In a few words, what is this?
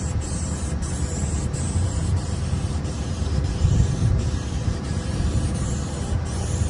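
masking tape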